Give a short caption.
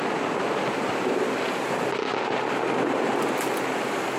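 Aerial firework shells bursting.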